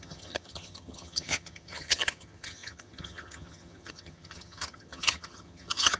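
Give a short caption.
An American Staffordshire Terrier biting and chewing half-thawed raw meat.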